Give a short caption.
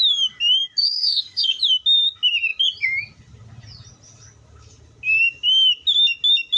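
Oriental magpie-robin singing.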